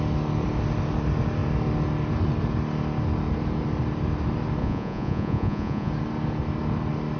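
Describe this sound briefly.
Speedboat outboard motor running at speed, a steady engine hum over the rush of spray and churning wake.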